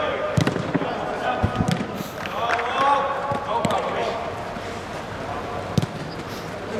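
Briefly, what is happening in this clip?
Footballers shouting and calling to each other, with several sharp thuds of the ball being kicked and bouncing on artificial turf, echoing inside a large air-dome hall.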